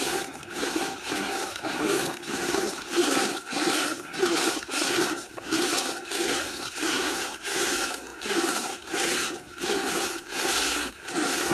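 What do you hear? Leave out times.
Dairy being churned for desi butter in a clay pot with a wooden churning stick.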